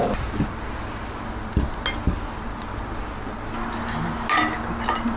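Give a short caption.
Metal utensils clinking against a ceramic bowl of dongchimi noodles several times, in short sharp clinks with a brief ring.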